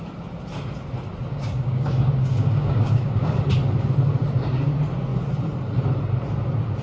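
Running noise inside a JR Hokkaido 721 series electric train: a steady low rumble of wheels on the rails, growing louder about two seconds in, with occasional light clicks.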